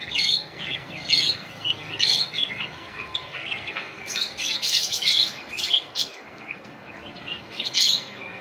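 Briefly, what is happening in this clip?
Budgerigars chirping: runs of short, high chirps repeated in quick clusters with brief pauses between them, a parakeet's calling to a rival.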